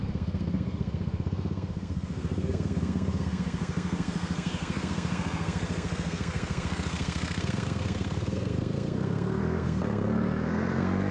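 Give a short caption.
KTM Duke 125's single-cylinder engine running as the bike is ridden.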